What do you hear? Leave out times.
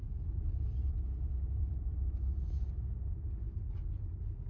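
Car driving, heard from inside the cabin: a steady low road and engine rumble, with a faint steady hum.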